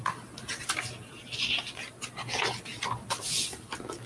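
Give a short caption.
Pages of a picture book being turned and the open book handled close to the microphone: a string of clicks and taps with short paper rustles.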